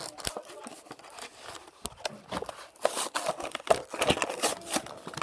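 A toy car's clear plastic blister pack and cardboard backing card being handled and pulled open by hand, crinkling and crackling in irregular bursts.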